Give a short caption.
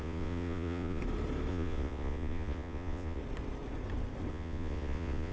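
Riding a KTM 390 Adventure motorcycle at around 30 to 40 km/h on a wet road: its engine running under a steady, fluctuating wind rumble on the rider's microphone.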